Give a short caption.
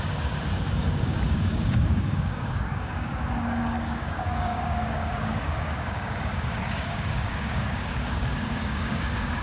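Steady low rumble of a vehicle engine.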